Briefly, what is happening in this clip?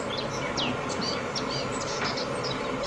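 Small birds chirping and twittering throughout.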